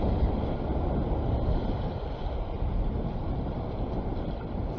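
Steady low wind rumble on the microphone mixed with the wash of a choppy sea.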